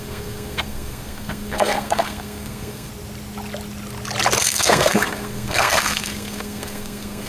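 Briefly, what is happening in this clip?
Hooked largemouth-size bass splashing at the water's surface in several short bursts while being reeled to the boat.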